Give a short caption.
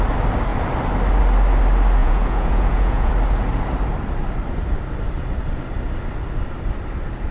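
Honda CG 160 Fan motorcycle on the move, its single-cylinder engine running under heavy road and wind noise with traffic around.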